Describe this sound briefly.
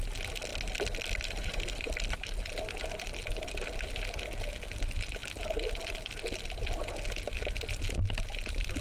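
Water moving around a snorkeler's camera, with a steady fine crackle and uneven swishes.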